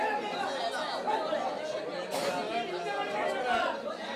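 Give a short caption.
Several people talking over one another: mixed, overlapping conversation among a seated group.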